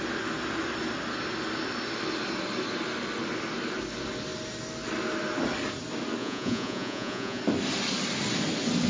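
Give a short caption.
Canister vacuum cleaner running steadily as it is drawn over carpet, its motor giving an even rushing noise with a steady hum.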